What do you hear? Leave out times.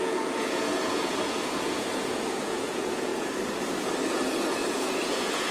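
SNCB passenger train approaching and running past along the platform.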